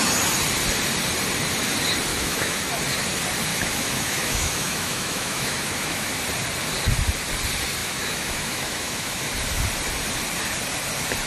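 Waterfall pouring over rocks: a steady rush of falling water, with a few brief low thumps, the strongest about seven seconds in.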